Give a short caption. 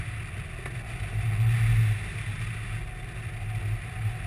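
Airflow buffeting the hang glider's mounted camera microphone in flight.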